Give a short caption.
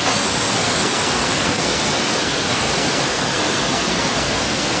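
Steady, even rushing noise at a constant level, with no breaks or distinct impacts.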